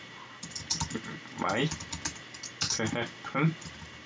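Typing on a computer keyboard: quick, irregular key clicks.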